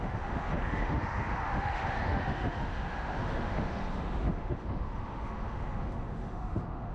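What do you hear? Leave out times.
Inside the cabin of a moving 2022 Mercedes-Benz C-Class with its 2.0-litre four-cylinder: steady low road and engine hum.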